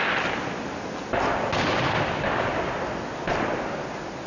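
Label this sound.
fireworks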